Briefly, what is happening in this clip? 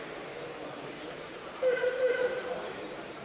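1/10 electric RC touring cars with 13.5-turn brushless motors running laps on a carpet track: a steady mix of high motor whine and tyre noise.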